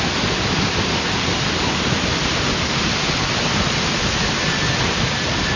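Waterfall pouring down a rock face and splashing close by, a loud, steady rushing hiss. It cuts out abruptly for a moment near the end.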